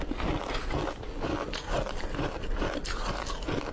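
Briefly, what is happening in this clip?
Crunchy bites and chewing of soft, packed freezer frost (freezer foam ice), a dense run of rapid crunches with no pause.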